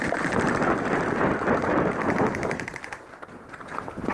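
Airsoft guns firing rapid full-auto bursts, a fast run of clicking shots: one burst at the start and another about two seconds in. Quieter near the end, with a couple of single knocks.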